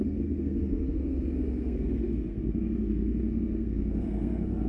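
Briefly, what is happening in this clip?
2018 Yamaha R1's crossplane inline-four engine running under way.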